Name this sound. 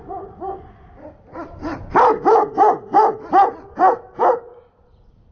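dog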